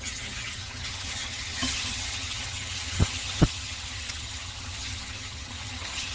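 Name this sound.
frying food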